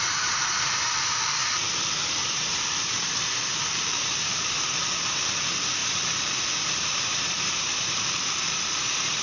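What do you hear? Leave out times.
Sawmill bandsaw headrig running steadily, a loud machine drone with a high whine from the blade.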